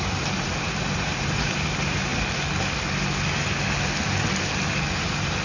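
Water spinach (kangkong) in adobo sauce simmering and sizzling in a pan: a steady hiss over a steady low hum, with a faint high whine.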